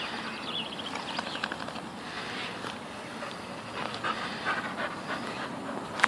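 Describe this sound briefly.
Yellow Labrador dogs panting hard from exertion during play, in short rasping breaths.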